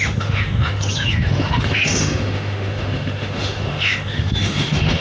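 A mixed flock of crows and smaller birds calling and chirping in short harsh notes, with wing flaps as crows take off, over a low steady hum.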